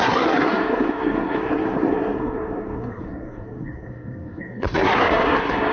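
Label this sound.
shotgun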